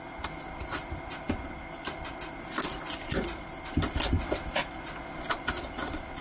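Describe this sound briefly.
Light metallic clicks and taps as a stainless steel watch bracelet is handled and seated in a small screw-type link pin removal tool.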